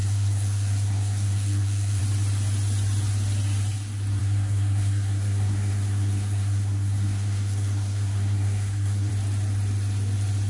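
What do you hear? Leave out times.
A loud, steady low hum runs underneath bacon sizzling on an electric teppanyaki griddle.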